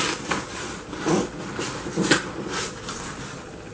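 A cardboard box being opened by hand: a quiet series of short rustles and scrapes as the cardboard lid slides and rubs free of the box.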